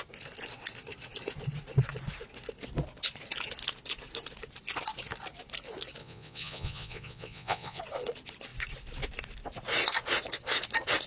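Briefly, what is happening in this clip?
Close-miked eating sounds: wet chewing and mouth noises over rice, with chopsticks and spoons clinking and scraping against ceramic and glass bowls in quick, irregular clicks.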